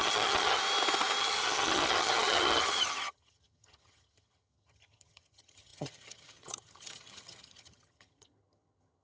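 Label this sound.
chainsaw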